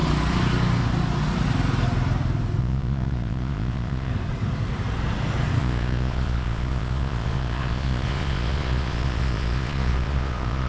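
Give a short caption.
Street traffic: cars and motor scooters running along a town street, a steady low engine rumble with road noise.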